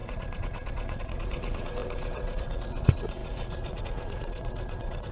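Mechanical alarm clock ringing steadily, its hammer striking the bell many times a second, with one soft knock about two and a half seconds in.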